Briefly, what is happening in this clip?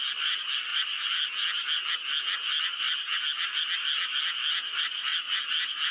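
A dense chorus of many frogs calling at once, the spring breeding chorus: a steady, high-pitched din made of rapid, overlapping pulsed calls.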